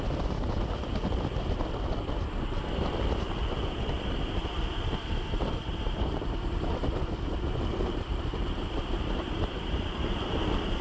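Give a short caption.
Wind rushing and buffeting over the microphone of a camera on a road bike descending at about 80 km/h, a loud steady rush with a thin high whine running through it.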